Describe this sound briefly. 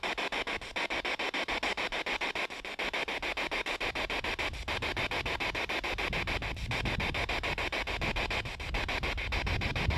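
Ghost box (spirit box) sweeping through radio stations.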